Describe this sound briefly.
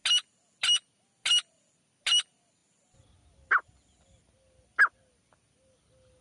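Teetar (francolin) calling loudly.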